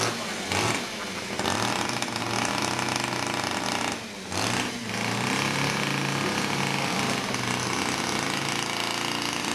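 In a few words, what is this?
chainsaw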